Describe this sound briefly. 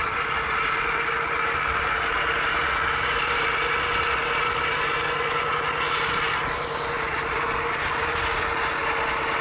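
Kubota RT120 walking tractor's single-cylinder diesel engine running steadily and chugging under load as the tractor drives its cage wheels through a muddy rice paddy.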